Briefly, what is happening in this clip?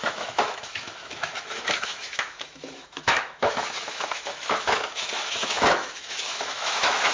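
Cardboard packaging and paper rustling and crinkling as a flat box is unpacked, with corrugated cardboard spacer blocks pulled out and set down in a few light knocks.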